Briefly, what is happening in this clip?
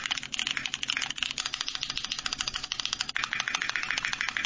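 Keychron Q2 mechanical keyboard with pre-lubed Gateron G Pro brown (tactile) switches being typed on quickly: a fast, dense, continuous run of keystroke clacks.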